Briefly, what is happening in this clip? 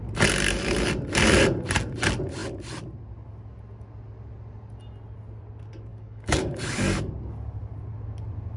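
Cordless drill with an 11/32 nut driver spinning off the condenser fan motor's mounting nuts, in about six short runs with pauses between. A steady low hum runs underneath.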